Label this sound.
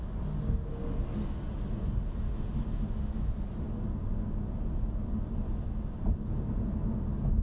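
road noise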